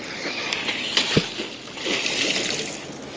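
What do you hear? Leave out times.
Water sloshing and wet rope rasping as a fishing magnet is hauled in hand over hand on its rope.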